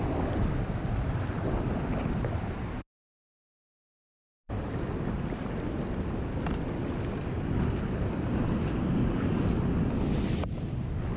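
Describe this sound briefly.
Loud, steady rush of fast whitewater below a dam spillway, mixed with wind buffeting the microphone.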